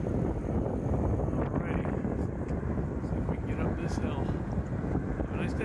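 Wind rushing over the microphone while riding a bicycle, a loud, steady rumble heaviest in the low end, with faint voice fragments in it.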